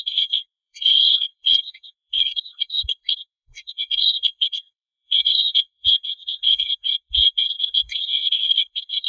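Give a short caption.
A noisy flock of white-headed munias chirping.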